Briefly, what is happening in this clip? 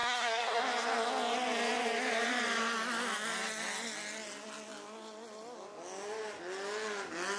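Racing longtail boat engines running hard at high revs, their pitch wavering and gliding as the boats speed past.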